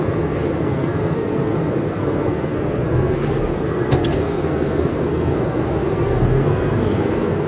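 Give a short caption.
Steady engine and road noise of a car driving slowly, heard from inside the cabin.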